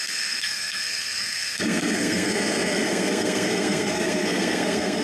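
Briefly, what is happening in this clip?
Jetboil canister stove being lit: sharp igniter clicks.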